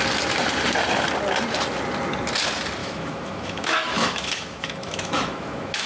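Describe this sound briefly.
Hard plastic crates being handled and tossed onto a heap of scrap crates.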